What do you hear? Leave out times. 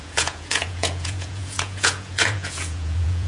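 A deck of tarot cards being handled and a card drawn from it: about ten crisp card flicks and slides at irregular intervals, over a low steady hum.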